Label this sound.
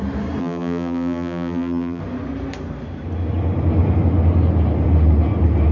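race cars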